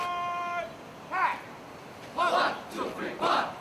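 Shouted drill commands on a parade ground: one long drawn-out call held on a steady pitch, then a string of short, sharp shouted calls, the loudest near the end.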